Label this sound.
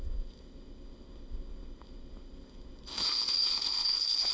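fishing reel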